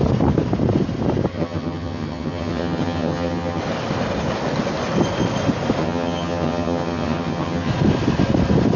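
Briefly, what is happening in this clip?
A two-wheeler running along the road.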